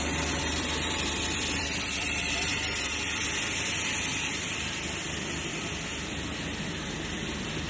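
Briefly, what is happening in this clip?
Network-cable production line machinery running steadily: a low hum under a constant hiss.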